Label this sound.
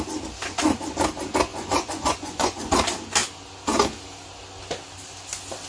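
scissors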